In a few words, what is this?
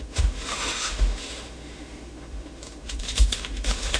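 card pack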